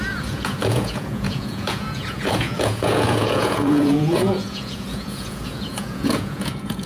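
A cardboard shipping box being opened with a pointed tester screwdriver: several sharp knocks and taps on the box, with a scratchy stretch of tape and cardboard being scraped or torn around the middle.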